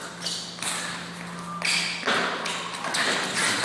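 Two wrestlers scuffling on a mat during a live drill: irregular shuffles, scuffs and thuds that grow louder toward the end.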